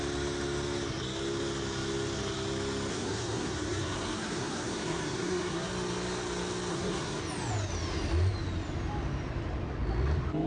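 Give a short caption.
Pulling tractors running flat out under load, dragging the weight-transfer sled. First a single-stack tractor's engine holds a steady pitch.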